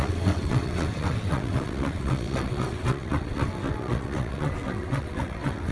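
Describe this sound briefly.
Narrow-gauge BB18¼ class steam locomotive pulling away past the platform, its exhaust beating in a steady chuffing rhythm under a loud hiss of steam.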